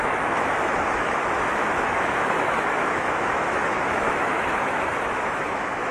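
Studio audience applauding steadily, fading slightly near the end.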